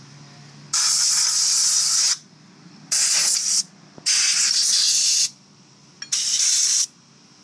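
Compressed-air blow gun fed from a coiled air-compressor hose, triggered in four bursts of hiss lasting under a second to about a second and a half each, blowing black belt dust out of a scooter's CVT driven pulley and clutch assembly.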